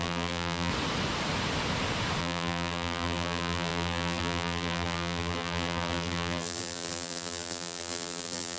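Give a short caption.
Steady roar of falling water from a large waterfall.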